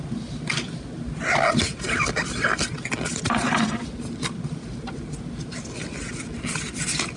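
Pokémon trading cards being handled and slid against one another as a pack's stack is flipped through: faint scraping rustles and small clicks, a little louder twice in the middle.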